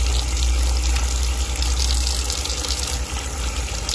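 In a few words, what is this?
water tap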